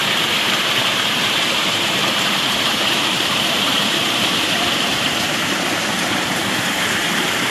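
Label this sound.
stream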